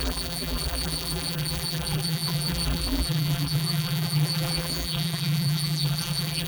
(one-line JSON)
{"title": "Meadow at the Tauber west of Werbach", "date": "2021-06-19 10:30:00", "description": "Crickets singing in a meadow. Recorded with an Olympus LS 12 Recorder using the built-in microphones. Recorder placed on the ground near a cricket-burrow with the microphones pointing skyward. In the background various motor noises as well as birds singing and Cyclists passing on the nearby bike-path.", "latitude": "49.67", "longitude": "9.63", "altitude": "170", "timezone": "Europe/Berlin"}